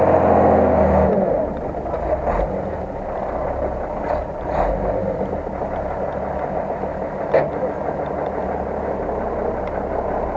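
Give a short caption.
Engine of a big-tyred off-road truck built on a ZIL Bychok cab, running steadily as the truck crawls through mud.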